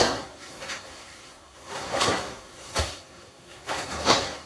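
Karate uniforms swishing and snapping with each snap kick, one swish about every two seconds, with a few short knocks between.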